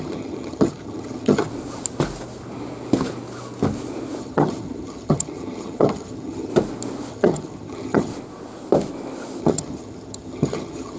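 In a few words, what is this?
footsteps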